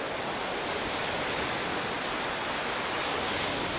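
Steady, even rush of water, loud and unbroken.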